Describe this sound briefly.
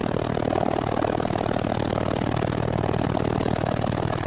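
Helicopter engine and rotor noise heard from inside the cabin: a loud, steady drone.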